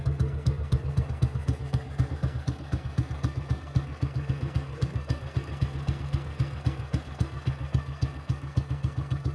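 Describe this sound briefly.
Kawasaki 250 Meguro SG's single-cylinder four-stroke engine running just after starting, now that the bike has been repaired.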